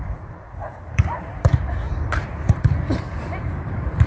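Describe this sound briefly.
Beach volleyball in play: a few sharp slaps of hands striking the ball at uneven intervals.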